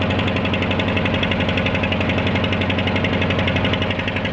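Boat engine running steadily under way, a fast, even chugging pulse.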